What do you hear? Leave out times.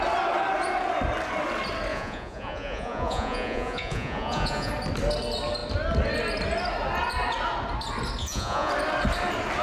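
Live game sound in an indoor basketball gym: a ball bouncing on the hardwood court amid the voices of players and spectators echoing around the hall, with short breaks where the sound drops out.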